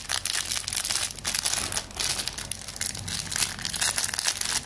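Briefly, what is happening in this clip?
Clear plastic wrapping and cellophane crinkling as a surprise-egg toy is unwrapped by hand.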